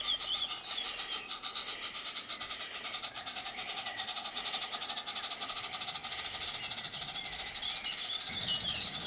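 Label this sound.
model steam locomotive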